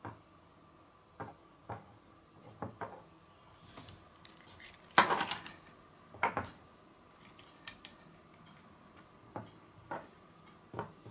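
Plastic K'nex pieces clicking and clattering as rods and connectors are handled and snapped together: scattered single clicks, with a louder burst of rattling clicks about halfway through.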